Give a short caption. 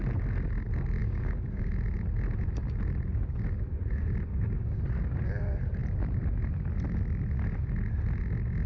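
Loud, steady wind rumble over the microphone of a handlebar-mounted action camera on a road bike moving at about 40 km/h.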